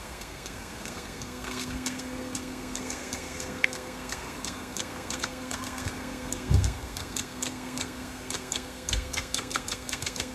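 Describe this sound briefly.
Pages of a thick paperback storyboard book being flicked through by hand.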